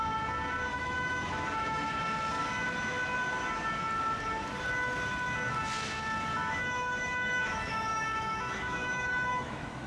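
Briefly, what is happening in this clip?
Paris fire brigade rescue ambulance's two-tone siren, stepping back and forth between two notes.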